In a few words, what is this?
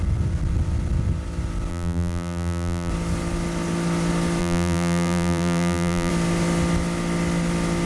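outboard motor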